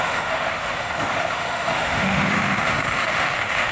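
Pulao rice sizzling and steaming in a nonstick pan on a gas burner as a wooden spatula stirs it, a steady hiss. The rice is being stirred to check whether it is cooked through.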